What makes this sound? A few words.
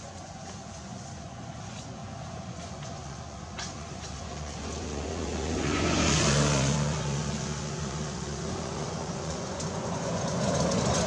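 vehicle engine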